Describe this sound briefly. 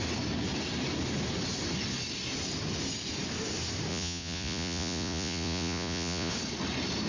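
Coal train of steel hopper cars rolling past at speed: a steady rumble of wheels on rail with a high-pitched wheel squeal over it.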